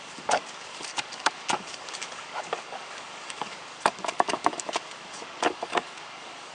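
A blade striking a green branch in short, light blows, knocking off side twigs: about a dozen sharp knocks at uneven intervals, with a quick run of several about three and a half seconds in.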